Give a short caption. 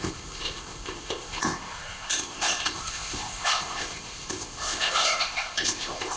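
Metal spatula scraping and knocking irregularly against a metal karahi while stirring and pressing chunks of rohu fish head in a thick simmering curry.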